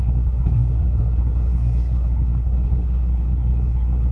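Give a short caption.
Steady low rumble of an idling truck engine, unchanging throughout.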